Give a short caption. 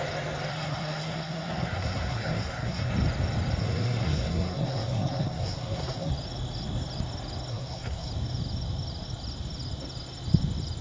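Crickets chirping in a steady, regular pulse, with a continuous higher insect trill and an uneven low rumble underneath.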